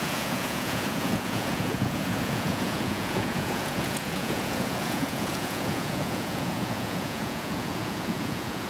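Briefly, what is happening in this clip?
Rushing floodwater, with an SUV's wheels splashing and churning through the current.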